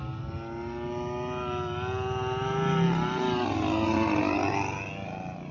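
A radio-controlled model airplane's 20cc engine running at high throttle in flight, a steady buzzing whine. It grows louder toward the middle, and its pitch falls about three to four seconds in as the plane passes.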